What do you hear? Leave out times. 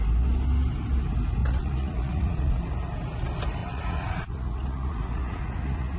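Car cabin noise while driving.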